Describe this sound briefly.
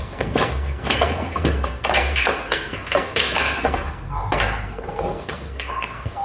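Irregular clicks, knocks and scrapes of a metal engine guard and its mounting bolts being handled and fitted under a car.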